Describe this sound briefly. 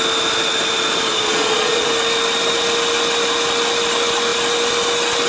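Electric hand mixer with dough hooks running steadily with a high motor whine as it beats a yeast batter in a stainless steel bowl.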